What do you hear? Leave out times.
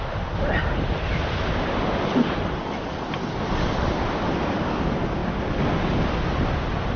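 Wind buffeting the microphone over the steady wash of surf.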